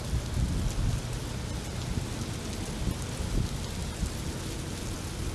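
Wind buffeting the microphone outdoors: a steady rushing hiss with an uneven low rumble.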